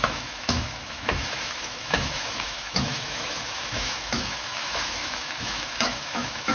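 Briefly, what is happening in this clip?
Julienned vegetables and fried noodles sizzling in a hot wok as they are stir-fried, with frequent sharp clicks and taps of the utensil against the pan.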